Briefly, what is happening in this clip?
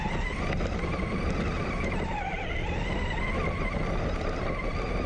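RC car motor running hard.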